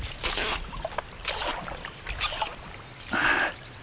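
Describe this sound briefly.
Oars of an inflatable pontoon boat dipping and splashing in the river as it is rowed.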